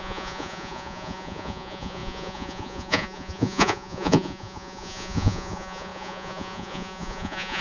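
A boat's outboard motor running steadily. About halfway through come three sharp knocks, in quick succession, as gear and a pole are handled against the boat's aluminium hull.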